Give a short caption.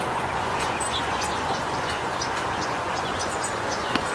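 Steady outdoor background noise with a low hum, and small birds chirping in short, repeated calls.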